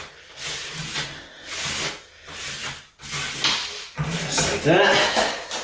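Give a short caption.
A notched trowel scraping and spreading adhesive across the back of a plastic tub surround panel, in a series of irregular strokes.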